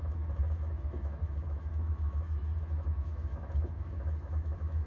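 Running noise of a moving passenger train, heard inside a soft sleeper compartment: a steady low rumble from the wheels and bogies on the track.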